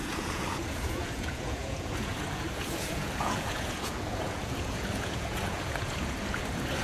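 Water lapping and trickling against a harbour pier over a steady low rumble.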